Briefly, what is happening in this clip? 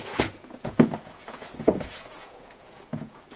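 Hands handling a white cardboard MacBook Pro retail box.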